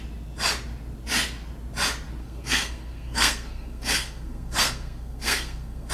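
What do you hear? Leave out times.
Alternate-nostril Kapalabhati breathing: short, forceful exhalations through one nostril at a time, with the other nostril pinched shut by the fingers.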